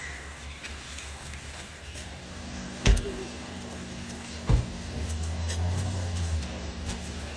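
A car engine running nearby, its low hum growing louder for a second or so in the second half. Two sharp knocks sound about a second and a half apart.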